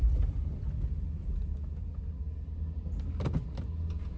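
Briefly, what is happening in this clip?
Car cabin noise while driving on a rough road: a steady low rumble of engine and tyres, with a few knocks.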